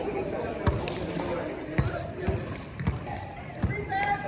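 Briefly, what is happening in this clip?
Players' indistinct chatter echoing in a gymnasium.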